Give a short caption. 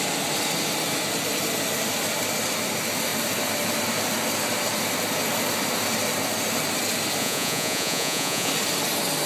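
Drum coffee roaster discharging roasted beans into its cooling tray.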